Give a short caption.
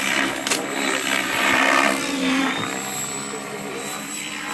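Align T-REX 700E electric RC helicopter with a DFC flybarless rotor head, flying aerobatics overhead.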